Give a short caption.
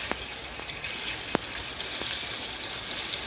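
Spiced chicken deep-frying in hot oil in a wok.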